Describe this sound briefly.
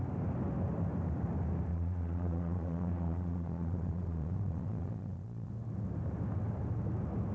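Busy road traffic, cars and trucks running past without a break, recorded on lo-fi early videotape.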